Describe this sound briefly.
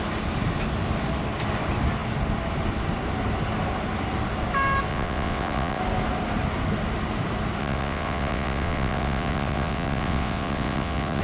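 Heavy diesel machinery running steadily: a crawler excavator's engine and hydraulics working under load as it digs and loads dirt into a dump truck.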